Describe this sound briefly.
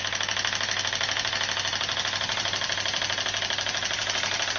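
Märklin toy donkey steam engine running steadily under steam, its cylinder beating in a fast, even rhythm. The piston is packed with graphited yarn.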